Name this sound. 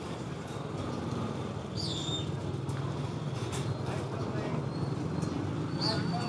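motorcycle engine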